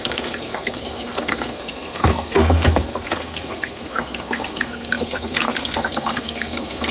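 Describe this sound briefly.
Water running steadily into the brine tank of a GE water softener during its recharge cycle.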